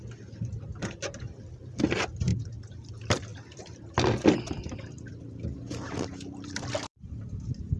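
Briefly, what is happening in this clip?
Water sloshing and lapping against a small boat's hull, with scattered knocks and splashes as a hand line and hook are handled.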